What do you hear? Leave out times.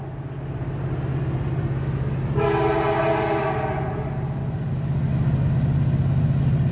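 Norfolk Southern SD70ACE diesel locomotive sounding its horn in the grade-crossing pattern, long, long, short, long, with the last blast held as the locomotive reaches and passes. Under the horn its diesel engine rumbles, growing louder as the freight train approaches.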